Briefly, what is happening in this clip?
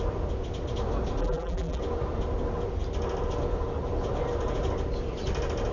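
Amtrak passenger train running at speed, heard from inside the coach: a steady rumble of wheels on rail with a constant hum and a few faint ticks.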